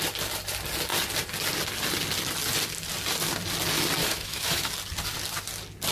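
Clear plastic packaging bag crinkling and rustling as hands work a printed fabric balaclava out of it, with a sharp crackle about a second in.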